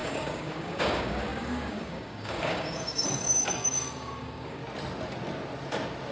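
Automated side-loader garbage truck running while its hydraulic arm grips and lifts a wheeled trash cart, with three clunks of the arm and cart, and a brief high squeal about two and a half seconds in.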